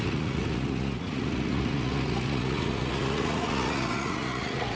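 Small petrol go-kart engines running, a steady low hum.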